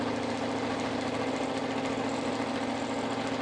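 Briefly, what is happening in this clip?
Brother NQ470 domestic sewing machine running steadily at speed while free-motion quilting.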